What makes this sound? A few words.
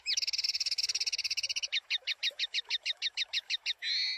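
songbird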